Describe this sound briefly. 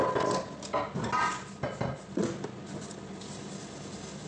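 Hand-washing dishes in a kitchen sink: crockery and utensils clatter and knock against each other and the sink while being scrubbed.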